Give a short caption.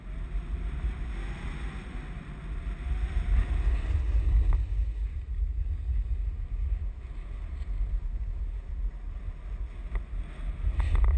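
Wind buffeting an action camera's microphone during a fast downhill run on a groomed ski slope, a heavy rumble with the hiss of sliding over snow.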